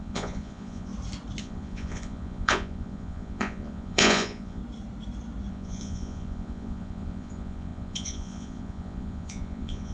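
Kitchenware handled on a wooden table: a string of knocks and clatters as a ceramic mug, a spoon and a jar lid are set down and a glass coffee jar is opened, the loudest a short clatter about four seconds in. Near the end come a few short clinks of glass that ring briefly.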